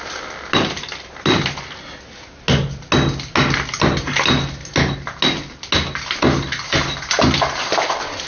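A hand hammer striking stone, chipping away to make space for a stone being fitted into a wall. There are two slow blows, then from about three seconds in a steady run of about two blows a second.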